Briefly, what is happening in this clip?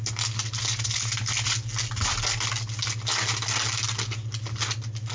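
Foil trading-card pack torn open and crinkled by hand.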